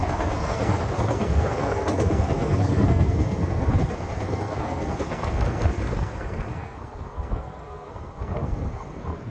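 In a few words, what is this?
train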